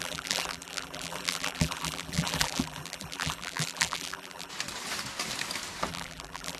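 A group of young pigs eating madre de agua leaves: chewing and the rustle of leaves, with many irregular short knocks and thumps as they jostle.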